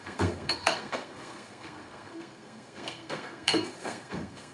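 Scattered light knocks and clicks of small hard objects being handled, with two brief clinks, one early and one near the end.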